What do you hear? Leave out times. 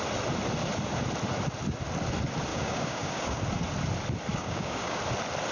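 Bow wave of a pilot cutter sailing fast, water rushing and breaking along the hull, with wind buffeting the microphone.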